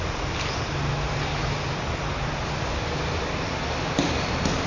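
Steady outdoor background noise with a low hum underneath. A few short, faint clicks come about half a second in and twice more near the end.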